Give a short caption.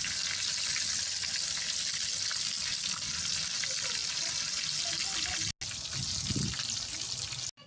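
Eggplant halves deep-frying in hot oil in an iron karahi over a wood fire: a steady, loud sizzle.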